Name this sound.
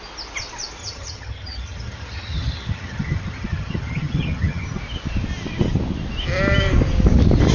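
sheep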